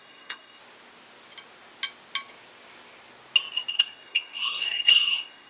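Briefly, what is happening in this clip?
Specks of nickel hydrazine nitrate (NHN) burning with odd sounds.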